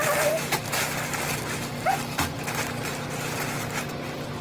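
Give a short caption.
An animal whining in a few short, high cries that bend in pitch, over a steady low hum.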